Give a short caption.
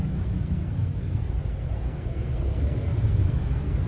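Steady low rumble, with a tennis ball struck by a racket.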